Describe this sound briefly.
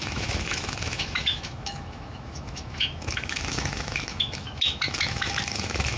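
Java sparrows bathing in shallow dishes of water: scattered short chirps and the patter of wings fluttering in the water.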